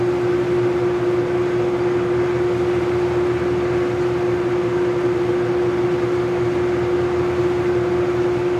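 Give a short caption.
Patrol coastal ship's machinery running with a steady hum and a strong constant tone.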